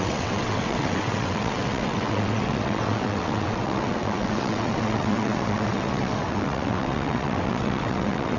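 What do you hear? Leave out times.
Steady outdoor city background noise.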